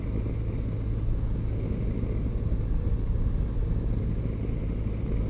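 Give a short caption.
Motorcycle engine running steadily at cruising speed, a continuous low drone with road and wind noise heard from on the bike.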